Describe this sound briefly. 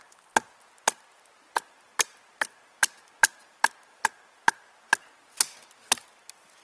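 Wooden baton striking the spine of a Bark River Sahara knife in A2 steel, driving the blade down through a split piece of wood with a knot.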